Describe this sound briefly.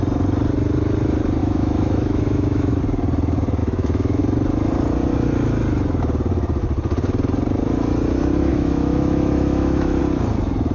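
Dirt bike engine running while under way, its note dipping and climbing again several times as the revs change.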